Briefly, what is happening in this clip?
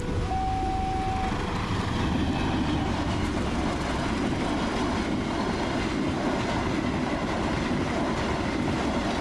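Level-crossing warning alarm sounding an alternating two-tone chime.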